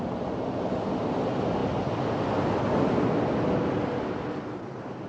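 Ocean surf washing in, one swell rising to its peak about two and a half seconds in, then fading away.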